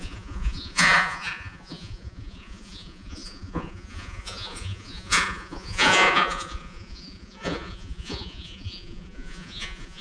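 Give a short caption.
Hand tools, vice grips among them, working the sheet steel of a 1951 Chevrolet Fleetline inner fender.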